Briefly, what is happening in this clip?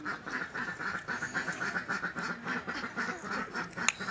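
Ducks quacking in a rapid, continuing run of short calls.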